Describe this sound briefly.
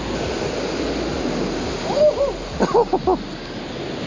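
Ocean surf breaking and washing against a rocky shoreline, a steady rushing wash.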